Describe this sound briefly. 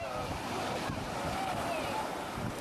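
Ocean surf breaking and washing up a pebble beach, with wind on the microphone.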